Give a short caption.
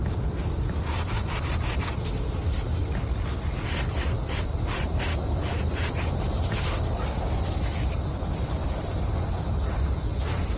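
Steady high-pitched chirring of insects, with trains of rapid fine ticks that come and go, over a low background rumble.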